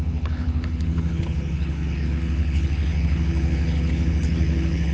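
A nearby engine running steadily with a low rumble, growing slowly louder. A basketball bounces on the court a few times in the first second and a half.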